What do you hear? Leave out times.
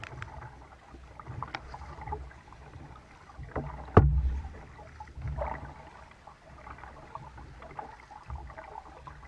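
Kayak being paddled: the double-bladed paddle dipping and splashing in the water in an uneven rhythm, with a few sharp knocks and several loud low thumps.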